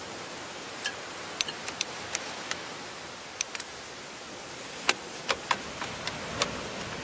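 Steady hiss with scattered light ticks and taps at irregular intervals, coming more often in the second half.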